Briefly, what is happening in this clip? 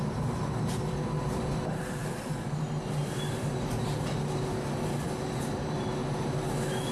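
Hong Kong Light Rail Phase I car heard from inside the cabin while running: a steady hum of motors and wheels on the rails as it pulls into a stop.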